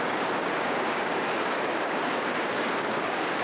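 Steady rush of fast-flowing river water running over a choppy stretch of current.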